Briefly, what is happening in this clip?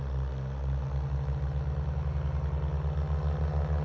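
Diesel engines of a New Holland 3630 and a Farmtrac 60 tractor running steadily under load, hauling a loaded sugarcane trolley. The engines keep up a low, even, throbbing beat.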